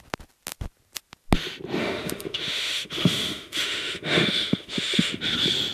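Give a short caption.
Work during a mid-stage roadside tyre change on a rally car.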